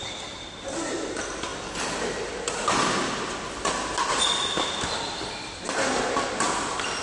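Badminton rackets striking a shuttlecock: several sharp, crisp hits spread through a rally, each echoing in the large hall, with brief high-pitched squeaks of court shoes on the floor between them.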